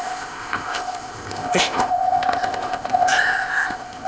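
A 1987 Ford Escort's dashboard warning chime sounds a steady high tone that restrikes about once a second. Rustling handling noise comes twice, around the middle and near the end.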